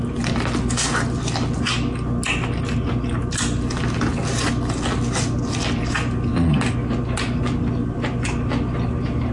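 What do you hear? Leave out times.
A person chewing and biting food close to the microphone, with many small irregular crunches and mouth clicks, over a steady low hum.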